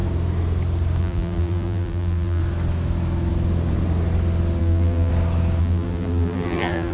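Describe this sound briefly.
An engine running steadily, heard as a low, even hum that holds one pitch throughout.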